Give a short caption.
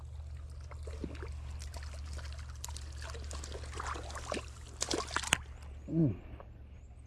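Creek water trickling and sloshing around a wading angler, over a steady low rumble, with scattered small clicks.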